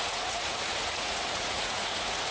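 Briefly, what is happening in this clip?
Steady rain falling: an even hiss with fine scattered drop ticks, holding level throughout.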